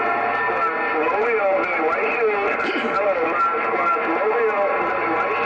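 Received audio from a President HR2510 radio on 27.085 MHz: faint, garbled voices of distant stations in a thin, tinny band, overlaid by several steady heterodyne whistles.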